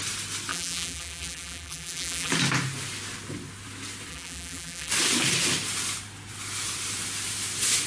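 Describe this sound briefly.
Metallic foil tinsel garland rustling and crinkling as it is handled, in short irregular bursts.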